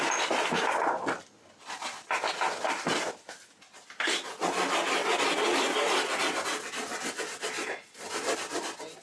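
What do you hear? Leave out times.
Hand tool carving and scraping along the top edge of a model railroad mountain backdrop, cutting in the contour and relief of the peaks.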